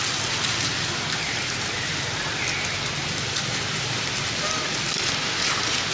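Soft rustling and scattered small crackles of dry leaf litter as young long-tailed macaques move and forage over the ground, with a few faint short chirps over a steady outdoor background.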